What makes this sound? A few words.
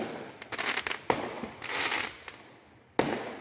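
fireworks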